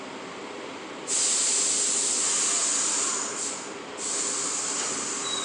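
A stopped New York City subway train lets out a sudden loud hiss of air about a second in. It breaks off for a moment about four seconds in, then hisses again: the air brakes releasing before the train pulls out. A few faint short squeals come near the end.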